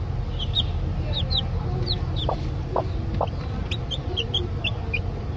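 Newly hatched chicks peeping: short high calls, each falling in pitch, about three a second. The brooding hen gives three short, soft, low clucks about halfway through.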